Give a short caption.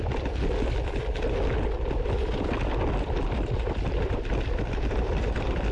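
Wind buffeting an action camera's microphone as a mountain bike descends a rocky trail at speed, with a steady low rumble. The tyres rumble over stones and the bike rattles and knocks throughout.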